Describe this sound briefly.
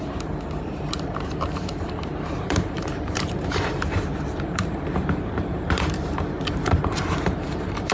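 Hands handling and turning a hard plastic Ankylosaurus toy: light rubbing and scraping, with a handful of sharp plastic clicks and taps scattered through.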